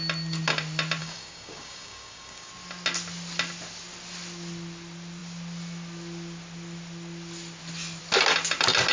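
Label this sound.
rotary telephone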